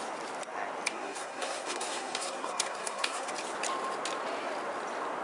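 Light, irregular clicks and taps of bamboo strips being worked into a basket by hand, over a steady outdoor hiss.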